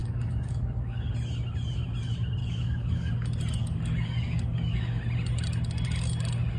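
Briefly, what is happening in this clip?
Spinning reel being cranked to bring in a hooked fish.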